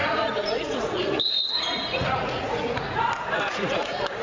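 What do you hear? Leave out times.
A basketball bouncing on a hardwood gym court amid spectators' voices and chatter echoing in a large hall.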